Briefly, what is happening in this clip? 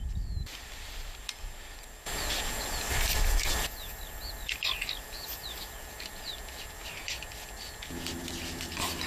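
Small birds chirping.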